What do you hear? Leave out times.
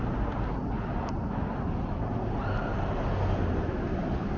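Street traffic with an articulated electric tram passing close by.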